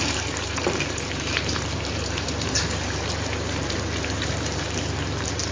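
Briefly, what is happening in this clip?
Idli-batter bondas deep-frying in hot oil in a kadhai on a low flame: a steady crackling sizzle. It swells briefly a few times as fresh dollops of batter are dropped in by hand.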